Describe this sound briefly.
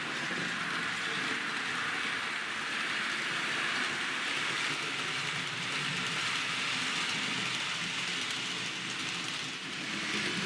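TT-scale model train (an analog class 187 electric locomotive with freight wagons) running on the layout's track.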